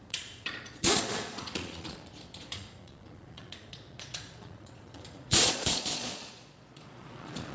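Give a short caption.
Workshop tool noise from a car brake-pad job.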